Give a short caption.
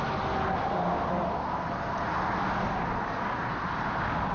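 Road traffic passing steadily: a continuous rush of tyres and engines that swells and eases as vehicles go by, over a low rumble.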